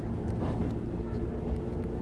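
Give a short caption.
Interior running noise of a JR West 105 series electric train moving between stations: a steady rumble and hum, with the clack of wheels over rail joints.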